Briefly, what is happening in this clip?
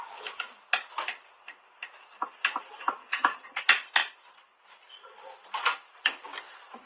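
A knife cutting through the crisp baked vermicelli topping of a dessert in a glass baking dish.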